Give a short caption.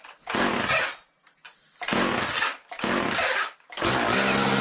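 A vintage Homelite Super 2 two-stroke chainsaw being pull-started: about seven short pulls on the starter cord.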